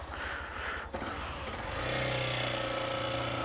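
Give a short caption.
Motorcycle engine idling with a low, even pulse.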